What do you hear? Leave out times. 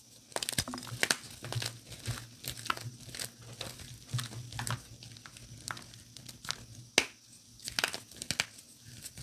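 Blocks of dyed gym chalk crunching and crumbling as they are squeezed and snapped apart by hand. Irregular sharp snaps come through dry, gritty crumbling.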